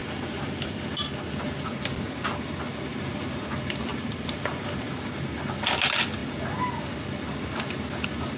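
Hard plastic clicks and taps as stick-lids are pressed into a plastic popsicle mould: a couple of sharp clicks about half a second in and a louder quick cluster about five and a half seconds in, over a steady room hum.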